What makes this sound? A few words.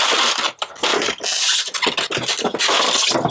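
styrofoam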